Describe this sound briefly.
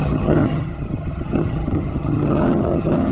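Dirt bike engine revving up and down again and again as the throttle is worked while climbing a slick, rutted trail.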